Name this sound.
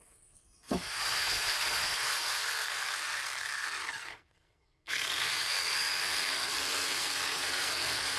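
chainsaw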